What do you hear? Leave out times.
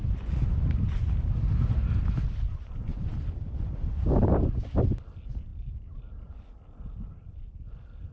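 Heavy, irregular rumbling on the body-worn camera's microphone, coming and going in long gusts, typical of wind buffeting and movement as the wearer walks over grassland.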